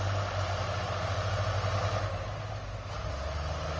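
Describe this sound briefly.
Heavy diesel engine of construction equipment running under varying load.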